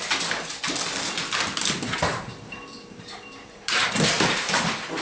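Two dogs, an Old English Sheepdog puppy and a Havanese, play-fighting: low rumbling play-growls with scuffling and claws clicking and skidding on a hardwood floor.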